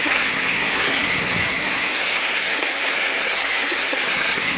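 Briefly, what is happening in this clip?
A small forest stream running over rocks, a faint steady rush of water, with a few light knocks.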